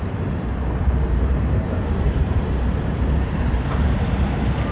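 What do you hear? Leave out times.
City traffic noise: a steady low rumble of passing vehicles.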